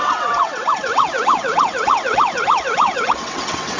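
Siren sounding the swim start, sweeping quickly up and down at about three to four sweeps a second, with a steady higher tone over it that ends about half a second in. The siren cuts off near the end, leaving the splashing of the swimmers.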